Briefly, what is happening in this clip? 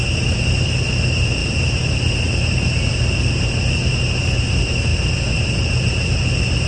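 A steady, high-pitched drone of forest insects that never breaks, over a low, even rumble.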